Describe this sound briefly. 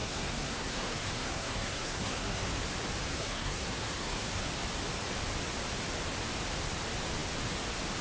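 Steady loud hiss of static, even and unchanging throughout, with no other sound.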